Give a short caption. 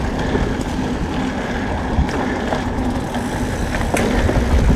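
Mountain bike being ridden along a dirt singletrack trail, its tyres rolling with frequent sharp clicks and rattles from the bike over bumps.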